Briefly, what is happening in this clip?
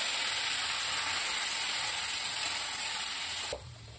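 Boiled chickpeas hitting hot oil and cumin in a kadhai.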